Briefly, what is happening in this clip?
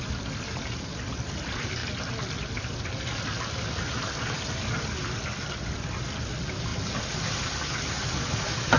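Fried oyster balls deep-frying in a vat of hot oil, the oil bubbling and sizzling steadily.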